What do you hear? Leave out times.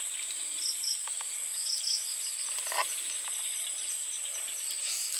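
Insects, crickets among them, keep up a steady high-pitched drone.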